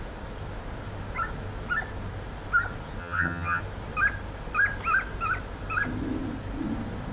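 Segugio italiano hounds giving tongue while working a scent: a run of short, high, upward-sweeping yelps, about two a second, starting near one and a half seconds in and stopping a little after six.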